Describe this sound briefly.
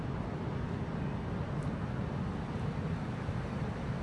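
Steady, low rumbling noise of wind and shallow seawater washing over sand at the water's edge.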